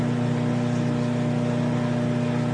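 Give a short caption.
Midea 20-litre mechanical microwave oven running: a steady hum from its magnetron and fan.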